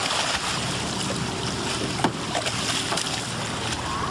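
Boat engine idling with wind on the microphone and water splashing at the hull beside a hooked shark. Two sharp knocks, one a little over two seconds in and one near the end.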